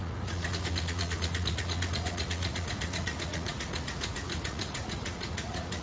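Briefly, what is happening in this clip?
Tarot beam-type Stirling model engine spun by hand.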